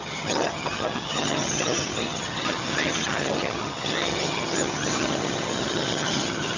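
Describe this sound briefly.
Radio-controlled monster trucks racing on concrete: high-pitched motor whines rising and falling as the throttle is worked, with tyre noise and several sharp knocks.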